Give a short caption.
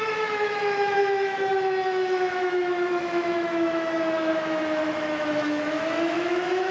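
Outdoor tornado warning siren sounding as the fire alarm, calling out the fire company for a medical assist call.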